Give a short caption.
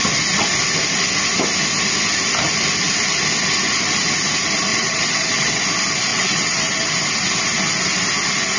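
Large vertical band saw running steadily while a wooden plank is fed through it and ripped: a loud, even hiss of the blade cutting through the wood over the hum of the machine.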